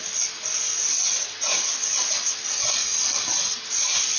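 Thin clear plastic bag crinkling and rustling in the hands as it is untied and pulled open, in irregular crackly strokes.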